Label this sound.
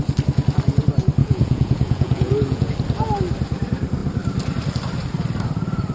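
engine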